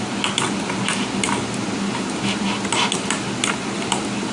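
About a dozen sharp, irregular computer keyboard and mouse clicks from work at a computer, over a faint steady low hum.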